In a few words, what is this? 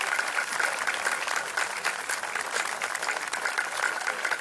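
crowd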